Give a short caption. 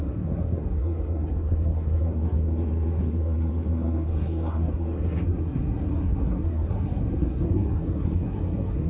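Steady low drone of a vehicle driving at highway speed, heard from inside the cab: engine and road noise that holds an even level throughout.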